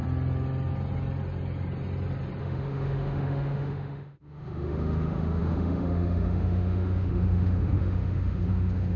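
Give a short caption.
Classic car engine heard from inside the cabin, running hard on a race circuit, its note rising as it revs up through the gears.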